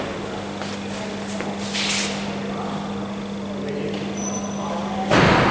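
Low murmur of people talking in a gallery room over a steady low hum, with a short hiss about one and a half seconds in. A sudden loud, noisy burst breaks in near the end.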